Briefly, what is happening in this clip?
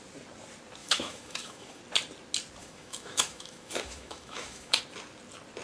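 A person chewing a mouthful of rice and curry.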